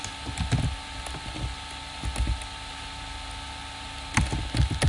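Computer keyboard being typed on: a few scattered keystrokes, then a quicker run of key presses near the end, over a faint steady hum.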